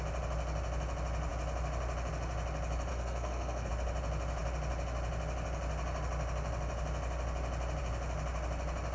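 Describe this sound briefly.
A 16mm film projector running: a steady whirring with a strong low hum that never changes or stops.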